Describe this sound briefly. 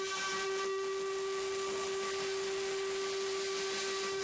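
Train whistle blowing one long, steady note over a hiss.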